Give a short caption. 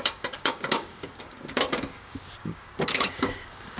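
A 5th-generation Toyota 4Runner's middle-row seat being fitted back in: a run of irregular clunks, knocks, rubbing and squeaks from the seat frame, its anchor pins latching into the floor and its hardware being handled.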